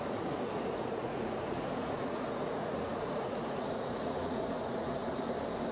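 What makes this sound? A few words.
jet aircraft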